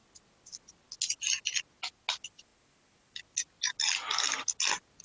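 Basketball trading cards being handled and the next pack being opened: scattered light clicks and short scrapes about a second in, then more clicks and a longer crinkling scrape around four seconds in.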